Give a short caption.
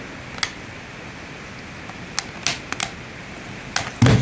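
Hard plastic clicks and taps from a Rubik's-cube-style lamp being handled and turned in the hands.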